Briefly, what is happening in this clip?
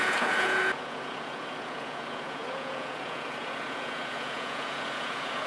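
A fire engine's motor and pump running steadily under hose load, with a constant high whine over the engine noise.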